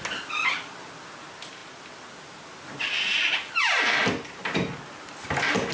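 Wooden wardrobe door being swung on its hinges, with a knock at the start, a creak that glides steeply down in pitch about three and a half seconds in, and knocks near the end as the door is moved and shut.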